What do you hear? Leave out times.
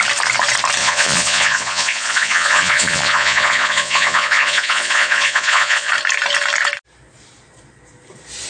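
Hot deep-frying oil sizzling and crackling with many fine pops after battered oysters.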